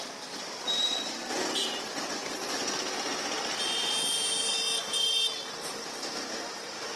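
Busy street traffic: motorbike and scooter engines running, with vehicle horns honking. A high-pitched horn sounds for about a second and a half midway, and a shorter one about a second in.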